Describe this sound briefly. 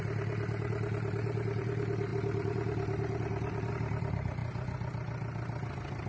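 Aro 243's diesel engine running under load as the 4x4 drags a bundle of logs through mud.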